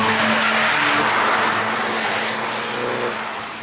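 Mini Coupe JCW with its turbocharged 1.6-litre engine driving past on a race track at speed, with engine and tyre noise. The sound peaks about a second in, then fades away steadily as the car moves off.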